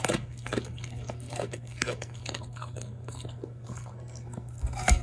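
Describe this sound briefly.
A Shiba Inu crunching and chewing a raw carrot: a continual run of sharp crunches.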